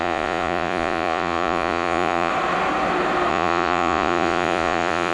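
Distant electric trains running along the line, a steady wash of rolling noise with a faint held whine, slowly getting louder.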